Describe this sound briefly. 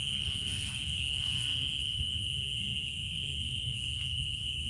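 Night insects, likely crickets, keeping up one steady high-pitched trill without a break.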